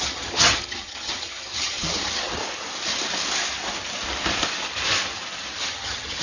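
Wrapping paper tearing and crumpling as a large gift box is unwrapped, with one loud sharp rip or knock about half a second in.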